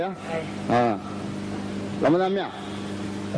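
Performers' voices over stage microphones: four short drawn-out vocal calls with a rising-then-falling pitch, about a second apart, over a steady low hum.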